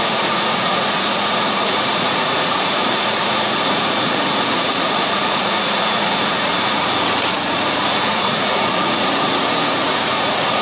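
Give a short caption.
Steady mechanical hum in the workshop.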